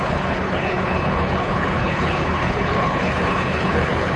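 Steady machine noise: a low rumble with an even hiss over it and a faint steady high whine.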